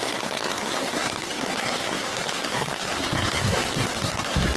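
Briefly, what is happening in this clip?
Steady rain falling on a wet street, a dense hiss of small drops, with three short low rumbles.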